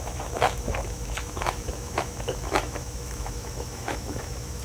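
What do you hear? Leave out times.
Close-miked eating sounds: chapaguri noodles and spring onion kimchi slurped in with chopsticks, with wet chewing and many small mouth clicks.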